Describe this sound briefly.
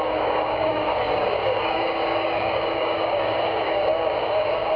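CRE 8900 CB radio on AM channel 22 (27.225 MHz) putting out loud, steady static through its speaker with no clear voice on the channel.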